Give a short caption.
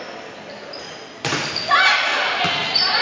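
Volleyball game sounds in a gymnasium: players and spectators shouting and calling out, with the ball being struck several times, all echoing in the large hall.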